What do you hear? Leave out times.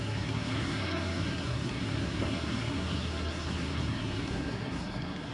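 Volkswagen Amarok pickup's engine running slowly at low revs as it crawls over steel off-road ramps.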